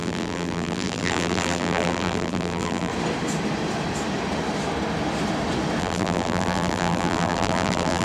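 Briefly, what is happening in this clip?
Empty steel coal hopper cars rolling past, their wheels clattering over the rails.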